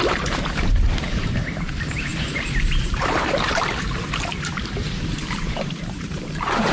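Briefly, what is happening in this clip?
Water sloshing and splashing as people wade thigh-deep through a flooded swamp channel, legs pushing through the water and brushing reeds and grass.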